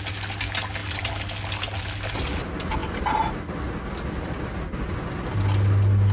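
Egg frying in oil in a pan on an induction hob: a dense crackling sizzle over a steady low hum for the first two seconds or so. Then a kitchen knife slicing a tomato on a wooden cutting board, with a short knock about three seconds in and a loud low hum near the end.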